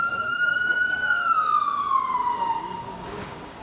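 Emergency vehicle siren in one slow wail: the pitch climbs gently for about the first second, then falls and levels off, fading near the end.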